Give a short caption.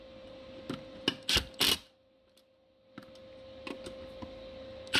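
Screws being driven tight into the bearing retainer plate inside a ZF S5D gearbox housing.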